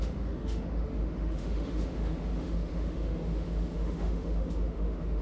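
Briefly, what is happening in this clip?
Cabin sound of a Scania Citywide articulated city bus.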